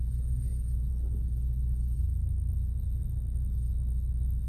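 A steady, low engine drone runs without a break, with no strokes or pauses.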